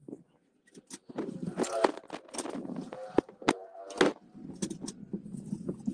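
A cloth wiping a glossy black plastic computer-case part by hand. The rubbing brings short squeaks and clicks as the part is moved and knocked on the table, starting about a second in.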